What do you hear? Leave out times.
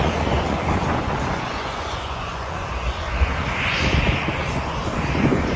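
Continuous jet engine rumble of a Boeing 777-300ER's GE90-115B engines on take-off, with wind buffeting the microphone.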